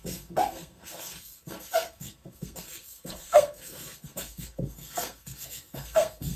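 Felt-tip marker writing on a paper sheet: short scratchy strokes with several brief squeaks, quiet.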